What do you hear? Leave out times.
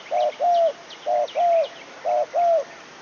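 Spotted dove cooing.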